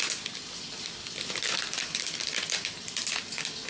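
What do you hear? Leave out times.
Clear plastic packaging of small pottery hand tools crinkling as it is handled and opened, in three spells broken by two short pauses.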